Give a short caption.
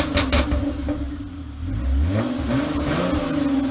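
Hyundai Genesis Coupe 3.8 V6 exhaust being revved: repeated throttle blips, each rising and falling in pitch, with the engine dropping back to idle between them.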